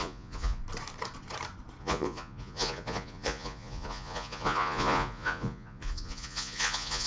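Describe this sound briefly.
Plastic wrapping of a 2020-21 Upper Deck SP Authentic hockey card box being torn and crumpled as the box is opened and its packs handled.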